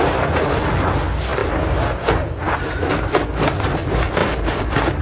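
Hand scrub brush scrubbing a wet, soap-foamed rug: a continuous scrubbing noise at first, breaking about halfway into quick separate strokes, two or three a second, over a low rumble.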